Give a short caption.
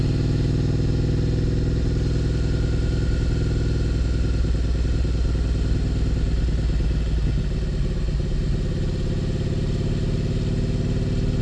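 Motorcycle engine running steadily while being ridden at low speed, heard from the rider's position.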